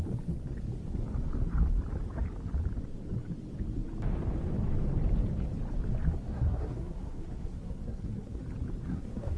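Volcanic eruption ambience: a continuous deep rumble with crackling and popping over it, swelling a little about halfway through.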